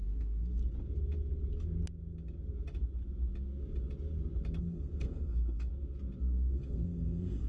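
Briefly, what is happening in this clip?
Off-road trial car's engine heard from inside the stripped cabin, revving up and dropping back again and again as the car is driven hard. Frequent sharp knocks and rattles run through it.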